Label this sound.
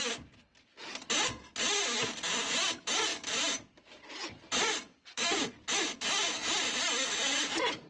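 drain tool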